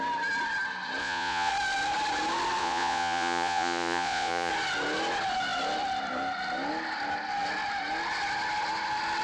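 2001 Ford Mustang GT's V8 revving as the car slides in circles, its rear tyres squealing in a loud, steady screech. The engine note rises and falls over and over beneath the squeal.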